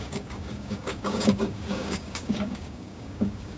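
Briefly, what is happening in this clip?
Scissors cutting fabric: a faint run of short, irregular snips mixed with the cloth rustling as it is handled.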